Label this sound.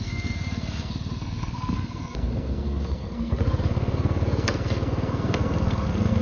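motorcycle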